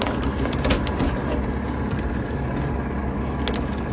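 Rubber bands being pulled off a plastic rear spoiler, snapping against it: a quick run of light clicks in the first second or so and one more near the end, over a steady low hum.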